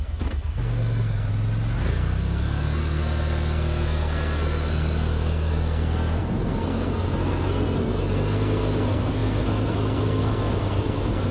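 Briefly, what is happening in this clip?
ATV engine pulling away and running under way, its note stepping up and down again and again as the throttle opens and closes.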